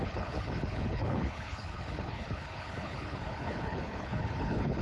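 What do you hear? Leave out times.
Double-stack container train's well cars rolling past, the wheels rumbling on the rails with a continual run of clicks and knocks.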